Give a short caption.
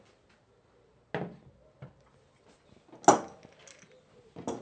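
Scattered clicks, knocks and clatter of a circular saw and the plastic and metal parts of a track-saw guide base being handled and set down on a plywood workbench.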